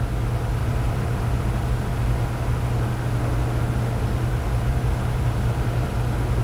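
Steady low machine hum with no change and no distinct events.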